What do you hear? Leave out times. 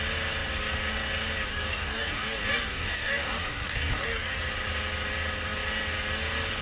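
Ski-Doo 600 RS snowmobile's two-stroke engine running at a steady speed as the sled moves.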